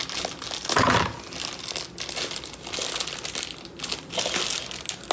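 Clear plastic bag crinkling and rustling as it is handled and pulled open, with a louder burst about half a second in.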